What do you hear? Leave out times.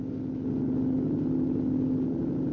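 Landing craft engines running under way.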